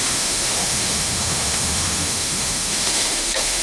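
Meat sizzling on a hot grill with flames flaring up, a steady hiss throughout. A single sharp click sounds about three and a half seconds in.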